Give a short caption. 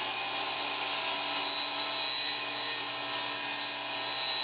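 Table saw running as plywood is fed through the blade for straight cuts.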